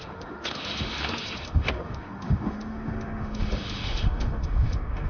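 Spinning reel being cranked to bring in a hooked fish, with scattered light clicks, over low wind rumble on the microphone. A faint steady hum comes in for a couple of seconds around the middle.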